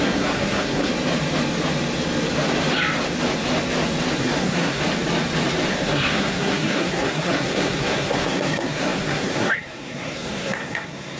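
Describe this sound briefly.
A steady, loud mechanical hum and rush, as from a running fan or blower motor.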